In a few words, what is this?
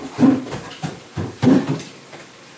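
knocks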